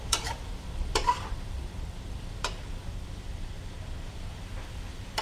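Metal spatula scraping and clanking against a wok as squid and flowering garlic chives are stir-fried, a handful of sharp strikes spread through, over a steady low rumble.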